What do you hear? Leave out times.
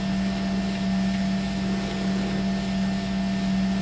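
Motorized treadmill running at a steady speed: an even motor hum with the whir of the moving belt.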